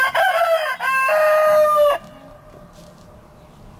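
A rooster crowing once: a cock-a-doodle-doo of about two seconds, broken into short notes and ending in a long held note that cuts off.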